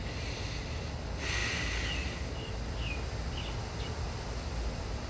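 Outdoor ambience: a steady low rumble with short, high chirps repeating every second or so, and a brief breathy hiss about one and a half seconds in.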